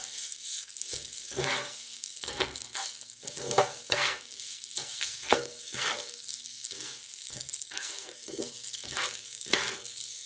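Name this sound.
fried rice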